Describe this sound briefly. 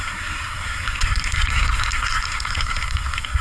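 Mountain bike descending a dirt woodland trail at speed: a steady rumble of tyres and wind on the microphone, with the bike rattling in quick runs of clicks.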